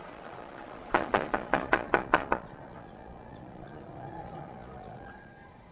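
A quick series of about eight sharp knocks, a little over a second long.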